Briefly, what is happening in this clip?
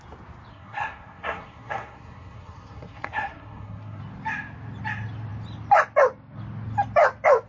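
A dog barking in short, sharp barks, about fifteen in all.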